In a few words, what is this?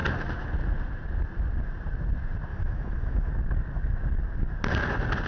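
fireworks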